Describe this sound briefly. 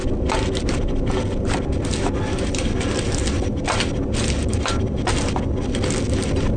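Aluminium foil crinkling in irregular crackles as a hand presses and folds it around a whole fish.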